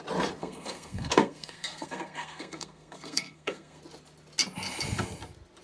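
Irregular metal clinks, knocks and scraping as a screwdriver and hands work at the rusty, seized engine mounting and height-control parts on a lawnmower's steel deck.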